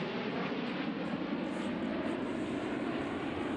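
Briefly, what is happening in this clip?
Jet noise from a formation of CT-114 Tutor turbojet trainers passing overhead.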